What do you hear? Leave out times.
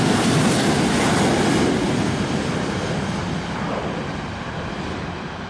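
Boeing 737-700 airliner with CFM56-7B engines on its takeoff roll at takeoff thrust.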